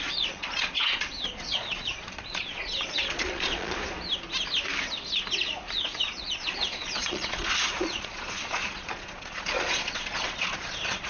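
A busy aviary of small birds and chickens: many short, high, falling chirps repeat quickly throughout, with lower clucking notes and a few sharp knocks from bowls or the cage.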